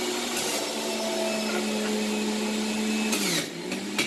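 Centrifugal juicer's motor running with a steady whine as cucumber is fed down the chute; about three and a half seconds in the pitch sags briefly under the load of the produce being pushed onto the spinning cutter, then recovers, with a sharp click near the end.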